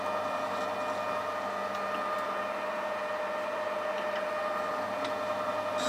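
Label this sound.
lathe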